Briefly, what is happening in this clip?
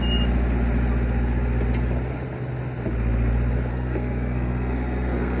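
John Deere 450B crawler bulldozer's engine running steadily while it pushes out brush and small stumps.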